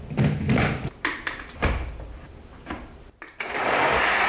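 Knocks and clicks of a blender jar being handled, fastened and set on its motor base. About three and a half seconds in, the compact personal blender's motor starts and runs steadily, blending a smoothie of banana, dates, avocado, protein powder and cashew milk.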